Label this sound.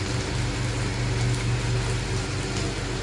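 frying food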